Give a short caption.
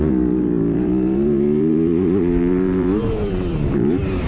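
Yamaha motocross dirt bike engine heard from on board while riding the track, its pitch repeatedly rising and falling as the throttle opens and closes, with several sharp drops as the rider backs off.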